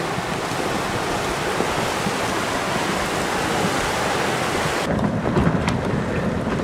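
Flash flood of muddy water and brush debris rushing down a desert wash, a steady rush. About five seconds in it changes abruptly to a deeper rumble of a debris-flow front of rocks and brush moving down a dry wash, with scattered sharp clicks and knocks.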